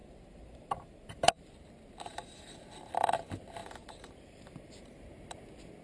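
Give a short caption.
A steady low background noise with a few sharp knocks.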